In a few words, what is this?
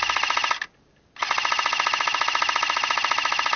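airsoft gun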